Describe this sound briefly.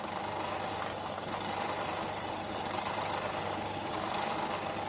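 Myford lathe running at 300 RPM with an end mill in the spindle milling a Dixon quick-change tool holder: a steady motor and belt-drive hum with the cutter chattering lightly against the metal, ending abruptly.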